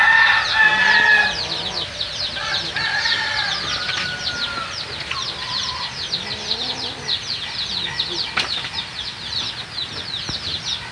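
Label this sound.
rooster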